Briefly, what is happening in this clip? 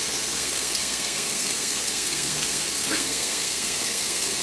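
Sharp clicks of a metal spatula and plate knocking against a metal pan, scattered through the first part.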